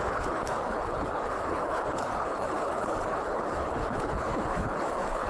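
Rushing whitewater of a fast mountain river heard from low on an inflatable raft, a steady roar of water close by with spray and slaps against the raft's rubber tube. A few sharper knocks and splashes come between about three and a half and four and a half seconds in as the raft runs through the waves.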